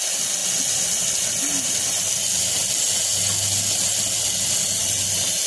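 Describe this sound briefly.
Tap water running in a steady stream into a stainless steel sink, splashing over a paintbrush that is being rinsed out.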